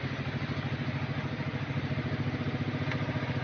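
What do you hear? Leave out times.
A small engine idling steadily, a low hum with a rapid, even pulse.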